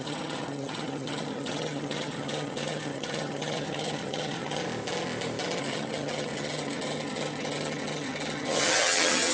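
Engine of a 200cc drag-racing motorcycle held at high revs on the start line, its note wavering, then accelerating hard about eight and a half seconds in, where it is loudest and the pitch swings up and down as the bike goes by.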